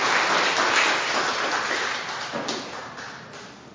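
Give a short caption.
Applause from a small group of people.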